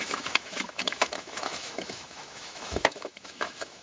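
Irregular plastic clicks and knocks as a red plastic battery terminal cover is handled and pressed onto a car battery's terminal by a gloved hand, with one louder knock about two and a half seconds in.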